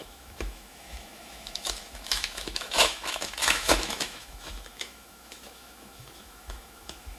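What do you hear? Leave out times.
A foil trading-card pack (2020 Panini Stars & Stripes baseball) being torn open and crinkled by hand.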